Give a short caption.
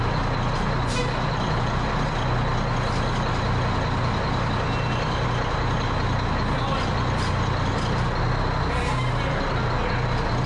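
1988 Mack CF fire truck's diesel engine idling steadily while it builds air pressure, with a few short air hisses and a click.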